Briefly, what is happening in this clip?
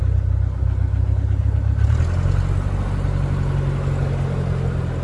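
Light aircraft's piston engine and propeller, heard from inside the cockpit, running as a steady low drone while the plane is on the ground after landing.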